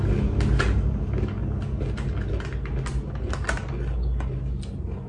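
Crinkling and crackling of a plastic snack packet being handled, a quick irregular run of sharp clicks, over a steady low hum.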